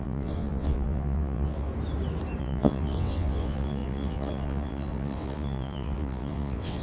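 Wind noise on the microphone, with faint bird chirps and a single sharp click about three seconds in.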